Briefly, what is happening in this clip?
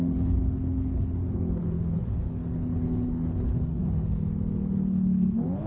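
Nissan 370Z's 3.7-litre V6 engine heard from inside the cabin while driving. The engine note holds steady and shifts in pitch.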